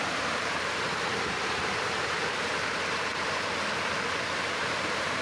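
Pond aerator churning and splashing the water: a loud, steady rush of water.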